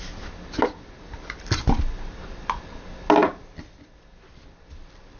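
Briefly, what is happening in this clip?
A kitchen knife striking a cutting board several times at uneven intervals, with quiet handling between the strikes.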